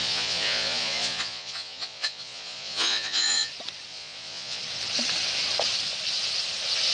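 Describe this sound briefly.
A curry base sizzling in a steel bowl over a wood fire while a steel spoon stirs and scrapes against the bowl, with scattered clicks.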